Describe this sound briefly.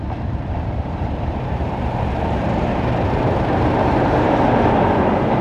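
English Electric Class 37 diesel locomotive with its English Electric 12CSVT V12 engine running as it passes close by, a steady heavy engine drone and rumble.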